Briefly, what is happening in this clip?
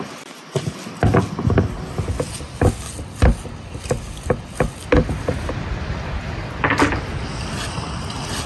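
A wooden spoon stirring a thick, crumbly mixture in a glass bowl.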